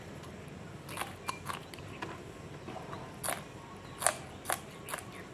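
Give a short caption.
Close-up crunching and chewing of raw green chillies: sharp, crisp crunches one after another between quieter chewing.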